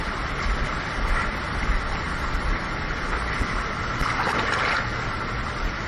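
Water churning and splashing in a plating-shop rinse tank as a stripped steel bumper is dipped in and lifted out, with water pouring off it. There is a short louder splash about two-thirds of the way through.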